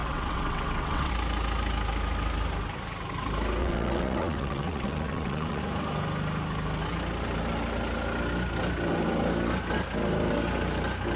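Long-tail boat engine running steadily under way, its pitch rising slightly in the second half. It drops out for a moment near the end.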